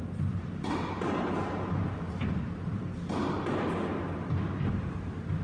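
Squash ball smacked by a racket and rebounding off the court walls: sharp knocks, often in quick pairs a few tenths of a second apart, each ringing briefly in the court. Softer thuds of the player's shoes on the wooden floor run between the hits.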